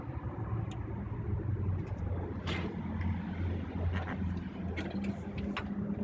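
Car engine idling with a steady low hum, with a few short clicks over it.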